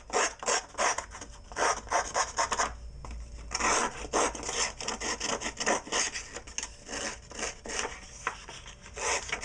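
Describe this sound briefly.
Handheld edge-distressing tool scraped along the edges of cardstock strips, roughing up the paper edges.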